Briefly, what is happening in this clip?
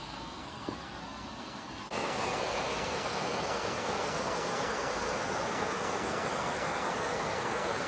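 Steady rushing of river water spilling over a low weir.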